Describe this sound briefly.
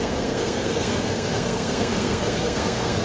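Narrow-gauge steam train hauled by the 1914-built locomotive 99 6101, under way. A steady, loud rush of running noise and steam, heard close up from an open carriage window.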